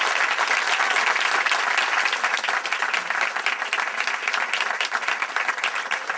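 A seated audience applauding: many hands clapping in a dense, steady patter that eases slightly near the end.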